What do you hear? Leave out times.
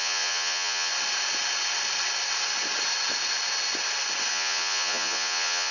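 Lodge & Shipley engine lathe running with a boring bar cutting dry into the cast iron hub of a flat belt pulley: a steady machining noise with high steady whining tones and scattered ticks, more frequent later on, as the tool works through the rough, interrupted bore of the casting.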